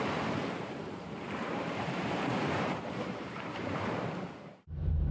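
Surf-like rushing noise that swells and eases in slow surges, cutting off suddenly about four and a half seconds in. A low steady engine hum then begins.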